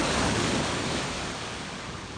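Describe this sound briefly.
Ocean surf breaking on a beach, a steady wash of waves with wind rumbling on the microphone.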